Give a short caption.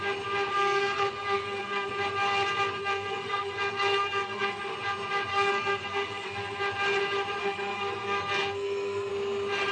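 5-axis CNC router spindle running with a steady high whine while its bit carves a dragon relief into a wooden plank.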